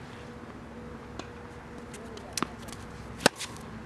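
Tennis ball being hit back and forth with racquets: a few sharp pops of racquet strikes and ball bounces, the loudest about three and a half seconds in.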